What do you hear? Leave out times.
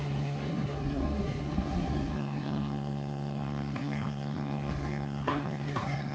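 Forklift engine idling steadily.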